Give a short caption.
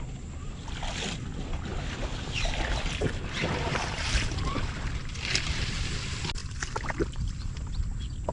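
A small boat being hauled by hand through dense floating water plants: leaves and stems rustle and swish against the hull in irregular bursts, over a low rumble of wind on the microphone.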